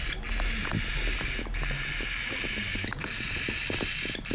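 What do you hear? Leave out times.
Handling noise close on the microphone: small irregular scratches, taps and rubbing from a hand and a bird's feathers, over a steady hiss.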